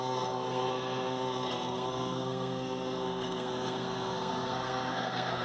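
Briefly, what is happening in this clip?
Valtra tractor engine running at steady working revs, driving a forage harvester that chops maize for silage: a loud, unbroken drone with a steady pitch and the chopper's rushing noise over it.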